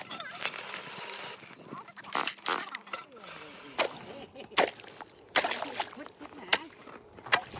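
Steel ice chisel chopping into lake ice: a series of sharp, irregularly spaced strikes, with voices in the background.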